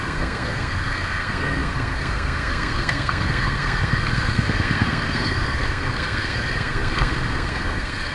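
Gas wok burner running under a carbon-steel wok, with fried rice sizzling in it and a steel ladle knocking against the pan a few times.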